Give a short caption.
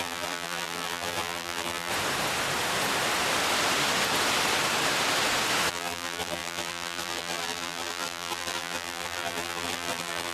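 Steady rain falling on palm fronds and garden foliage, an even hiss that swells and eases slightly.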